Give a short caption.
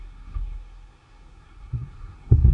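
Kayak noise on the water: repeated low rumbling thumps and sharp knocks on the plastic hull, heard through a camera mounted on the bow.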